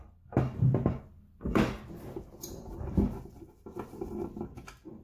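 Screwdriver undoing a screw in the stamped steel cover of a Honda OBD1 ECU: irregular metallic clicks and scrapes, the sharpest knock nearly two seconds in.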